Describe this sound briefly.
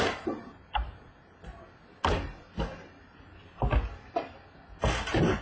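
Small cardboard boxes of trading cards being lifted and set down one after another on a wooden tabletop: a series of separate knocks and thumps.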